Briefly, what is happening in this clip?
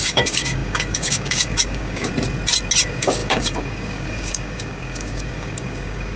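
Metal spatulas scraping and clicking against the frozen steel plate of a rolled ice cream pan as the ice cream is scraped up into rolls.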